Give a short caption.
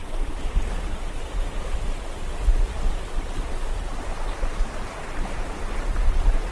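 Ocean surf washing on a black sand beach, a steady hiss of moving water.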